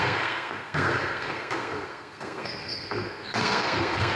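Volleyball being struck by hands and arms in play: several sharp smacks roughly a second apart, each echoing in a large sports hall, the loudest near the end.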